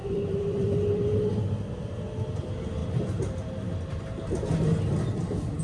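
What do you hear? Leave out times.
Keihan electric train running along the track, heard from inside its cab: a steady rumble of wheels on rail.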